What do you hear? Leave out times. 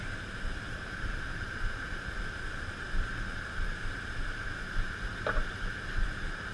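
Outdoor river ambience: uneven low wind rumble on the microphone under a steady high-pitched hum.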